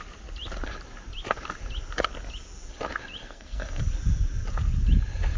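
Footsteps on dry soil and grass, with short bird chirps coming about once a second and some low rumbling from about three and a half seconds in.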